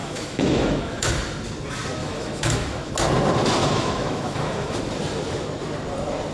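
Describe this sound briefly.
Bowling alley lane noise: a run of sharp knocks and crashes from balls and pins.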